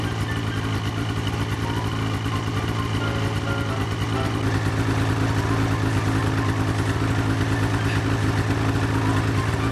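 Snowmobile engine idling steadily, getting slightly louder about halfway through.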